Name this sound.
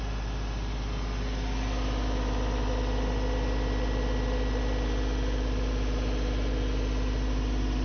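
motor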